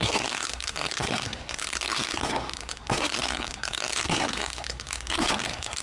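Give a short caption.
Fireworks display: aerial shells bursting in a rapid, irregular string of sharp bangs, with crackling between the reports.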